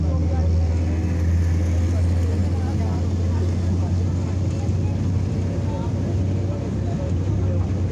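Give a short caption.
A vehicle's engine running while under way in city traffic.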